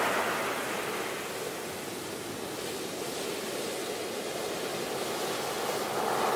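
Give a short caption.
Ocean surf: waves breaking and washing up a beach.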